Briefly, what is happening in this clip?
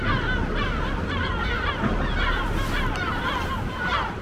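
A flock of birds calling, many short calls overlapping without a break.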